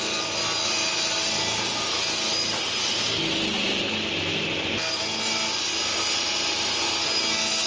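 Table saw running at speed and ripping thin strips of ash lengthwise, a steady whine of the motor and blade under the noise of the cut.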